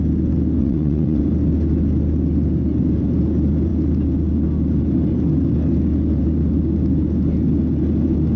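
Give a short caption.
Steady cabin noise of a Boeing 737-700 climbing after takeoff, heard inside the cabin: an even, low rumble of the CFM56-7B engines and airflow that holds constant throughout.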